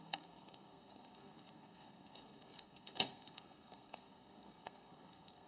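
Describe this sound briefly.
Small metal parts of a Schlage padlock core clicking and clattering in the hands and against a pin tray while the core is taken apart. Scattered light clicks.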